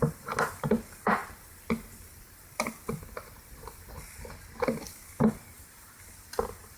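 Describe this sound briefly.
Small screwdriver undoing the screws of a smartphone's back frame: irregular light clicks and ticks of the driver tip on the screws and the metal-and-plastic frame.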